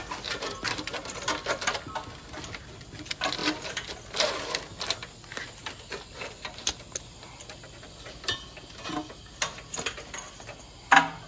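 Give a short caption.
Nylon fuel lines in corrugated plastic loom being fed along a truck's frame: irregular clicking, tapping and scraping as the plastic rubs and knocks against the metal underbody.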